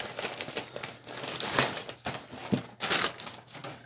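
Crinkly packaging being handled and unwrapped to get a book out: irregular crinkling and rustling, loudest about two and three seconds in.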